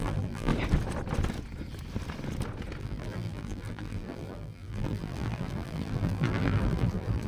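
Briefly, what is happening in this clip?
Mountain bike descending a dirt downhill trail at speed: wind on the microphone and tyres on dirt, with a steady run of knocks and clatter from the bike over roots and bumps.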